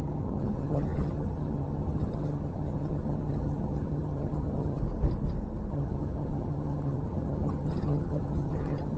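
Car driving along a city street, heard from inside the cabin: a steady low rumble of tyre and engine noise.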